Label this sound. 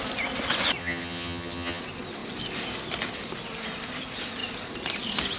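rustling leaves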